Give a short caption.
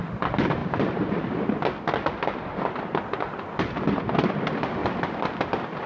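Aerial firework shells bursting in a rapid string of bangs and crackles.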